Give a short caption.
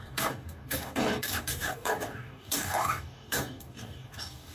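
Flat metal spatula scraping and clanking against a metal kadai while stirring thick chicken curry.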